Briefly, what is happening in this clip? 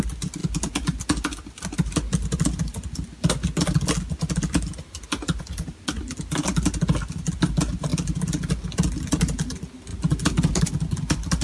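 Fast typing on a laptop keyboard: a rapid, continuous clatter of key clicks, broken by a few brief pauses.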